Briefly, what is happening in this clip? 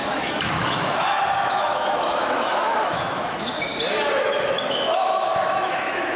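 Volleyball rally in a gym: the ball being struck and slapping the floor several times, among players' calls and spectators' chatter, all echoing in the hall.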